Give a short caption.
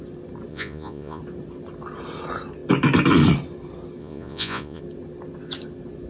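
Close-up chewing of barbecue-sauced turkey tips and fries.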